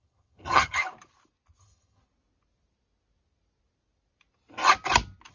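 Paper trimmer's sliding blade cutting through a strip of designer paper, two quick rasping strokes about four seconds apart, each under a second long, trimming off the score lines.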